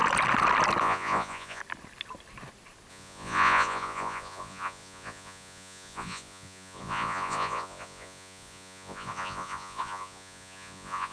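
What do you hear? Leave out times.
Scuba diver's exhaled bubbles from the regulator, heard underwater.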